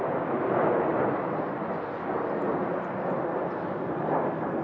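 Jet engines of an Alaska Airlines Boeing 737 passing low overhead: a loud, steady rushing noise.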